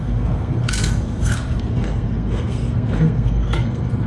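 Close-up crunching of Doritos tortilla chips being chewed: several sharp, crisp crunches spread about half a second to a second apart.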